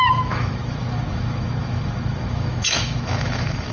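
A capuchin monkey's high, arching chirps trail off in the first half-second. About three seconds in, an aerosol whipped-cream can gives one short hissing spurt.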